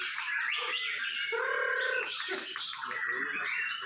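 Several caged white-rumped shamas (murai batu) singing at once in competition, a dense, unbroken tangle of overlapping whistled and chattering phrases.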